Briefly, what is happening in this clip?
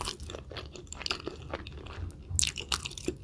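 Close-miked chewing and crunching of a beef cheeseburger, with sharp crunchy crackles coming irregularly throughout.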